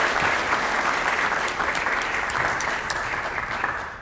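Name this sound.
audience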